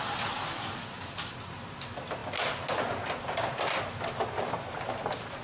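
Gates of an old freight elevator being opened by hand: the collapsible steel car gate rattling as it folds aside and the slatted wooden hoistway gate being lifted, with a few sharp clacks near the middle.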